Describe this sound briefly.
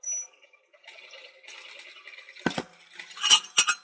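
Wooden stirring stick knocking and scraping against a metal pot as eba (cassava garri in hot water) is stirred and mashed: bursts of rapid clatter with short pauses.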